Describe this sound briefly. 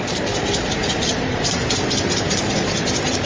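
Hand-held pepper grinder being twisted over a pot, a rapid run of ratcheting clicks as black pepper is cracked onto the pork.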